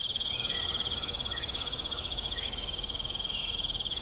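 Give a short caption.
Crickets chirping in a steady, high, rapid trill.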